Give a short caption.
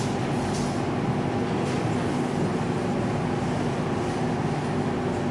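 A steady rumbling background noise with a low hum, even and unbroken.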